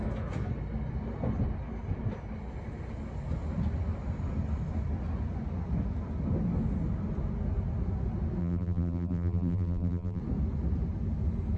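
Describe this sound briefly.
Traction motors and gears of a 1928 Kawasaki-built wooden tram with nose-suspended drive, whining with a slowly rising pitch as the car accelerates.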